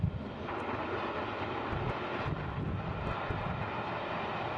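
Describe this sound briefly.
Steam-hauled passenger train running past at speed.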